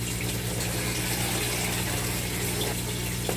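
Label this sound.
water pump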